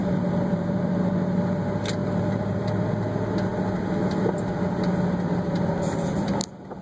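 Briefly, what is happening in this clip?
Car driving, heard from inside the cabin: steady engine and road noise with low engine tones that drift gently in pitch.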